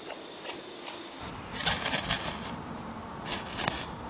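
Ferrocerium fire steel scraped hard with a metal striker to throw sparks onto tinder: a light stroke, then a cluster of quick scrapes about two seconds in and two more near the end.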